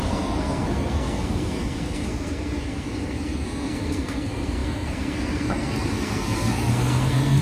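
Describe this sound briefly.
Steady traffic rumble.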